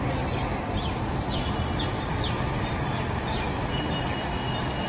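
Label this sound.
bird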